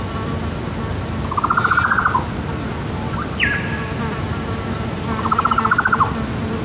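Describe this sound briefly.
Meadow birds calling.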